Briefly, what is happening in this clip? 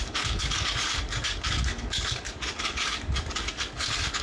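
3D-printed plastic 3x3 speed cubes, PLA and PETG, turned rapidly during a solve: a dense run of small plastic clicks and clacks as the layers snap round.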